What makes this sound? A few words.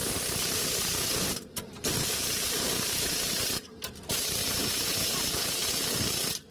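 impact wrench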